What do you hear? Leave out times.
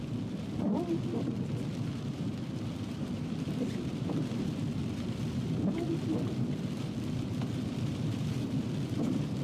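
Heavy rain on a moving car, heard from inside the cabin, over steady tyre and road noise on a wet road.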